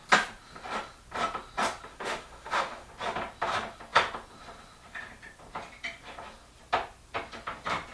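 Hand-crank can opener working its way around a can of lima beans, a run of short clicks about two a second that thins out after about four seconds.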